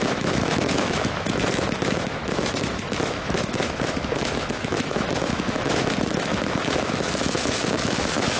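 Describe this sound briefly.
Fireworks display firing a dense, continuous barrage of rapid bangs and crackles from shells and multi-shot cakes.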